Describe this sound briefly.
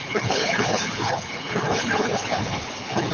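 Former Tokyo Metro 6000 series electric commuter train passing close by, its wheels clattering on the rails over a continuous rumble and hiss of the passing cars.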